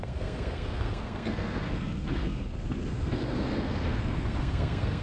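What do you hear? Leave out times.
Wind buffeting an action camera's microphone during a snowboard run.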